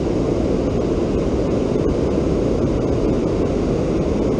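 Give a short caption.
Water spilling over a river dam and churning just below it: a steady, even rushing.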